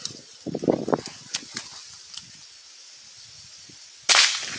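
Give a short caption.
Rustling and handling noises of a hunter moving through dry brush and handling a shot bird.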